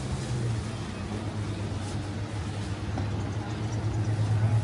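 Steady low engine hum over background noise, growing louder from about three and a half seconds in.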